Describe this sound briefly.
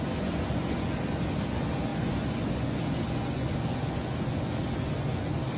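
ZAAMP oil expeller presses and their electric motors running: a steady, dense machine noise with a low hum underneath.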